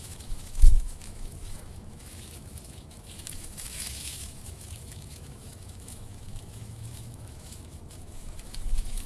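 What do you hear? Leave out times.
Hands snapping off and crumpling dry, spent flower heads among rustling leaves, a close crackling and tearing.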